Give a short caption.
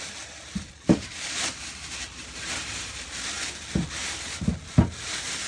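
Plastic wrapping rustling and crinkling as it is pulled off a scroll saw, with a few dull thumps.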